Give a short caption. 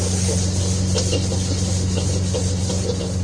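High-pressure gas wok burner burning at full flame under a wok, a loud steady low rumble.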